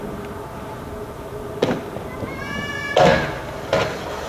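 Aggressive inline skates knocking onto a concrete ledge: a light knock, then a loud clack about three seconds in as the skater lands on the ledge, then a lighter knock. Just before the loud clack there is a brief high-pitched call.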